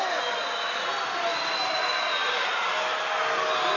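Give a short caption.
Football stadium crowd noise: many voices shouting and calling at once in a steady, even din, with no single voice standing out.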